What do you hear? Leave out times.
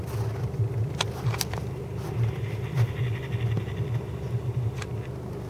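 Camera handling noise while the view swings.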